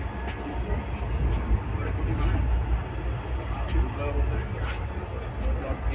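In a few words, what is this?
train coach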